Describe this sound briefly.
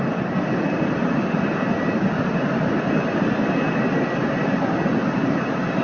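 Steady jet turbine whine over a low rumble, with a few high, steady whistling tones.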